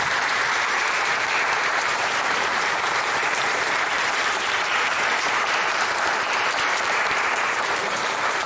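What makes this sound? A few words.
applause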